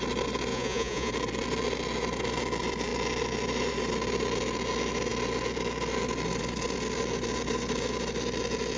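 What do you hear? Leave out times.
Stick-welding arc on a 6010 electrode running a downhill root pass on pipe.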